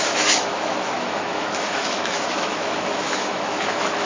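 Steady room noise: an even hiss with a faint, constant hum, and a brief soft rustle at the start.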